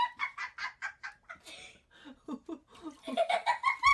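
A baby laughing in rapid, high-pitched bursts, several a second, with a second run of laughter near the end.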